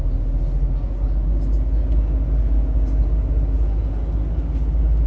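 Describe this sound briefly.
Cabin sound of a TransJakarta double-decker bus on the move: a steady low rumble of engine and road, with a few faint clicks.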